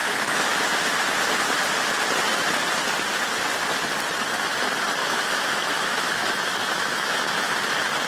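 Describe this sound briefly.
Steady rain falling on a lake surface and a gravel bank.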